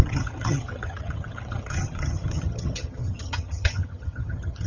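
Farm tractor's diesel engine running as the tractor pulls a tine cultivator away, a low uneven rumble with a few sharp clicks and rattles between two and four seconds in.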